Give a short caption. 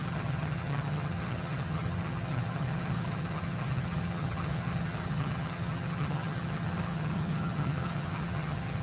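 Diesel engine of a GE-built CC 201 diesel-electric locomotive idling steadily while the locomotive stands still, with a low, even throb.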